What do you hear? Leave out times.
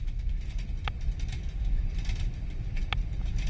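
Cabin of an Emirates Airbus A380 on the landing roll: a heavy, steady low rumble from the runway, starting abruptly just before touchdown is complete, with a few brief cabin rattles.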